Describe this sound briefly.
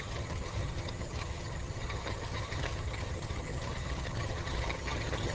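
Bicycle tyres rolling over a gravel trail, a steady crunch of fine grit clicks, with low wind rumble on the microphone.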